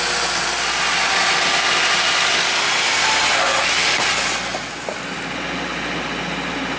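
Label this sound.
circular saw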